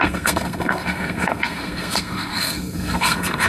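A hardcover picture book being handled and a page turned: a few faint taps and paper rustles, with a longer soft rustle near the end.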